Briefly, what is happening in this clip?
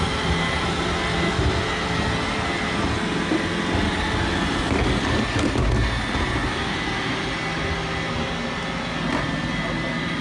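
Roomba robot vacuum running steadily, a constant motor and brush noise with a thin high whine. A few sharp knocks stand out.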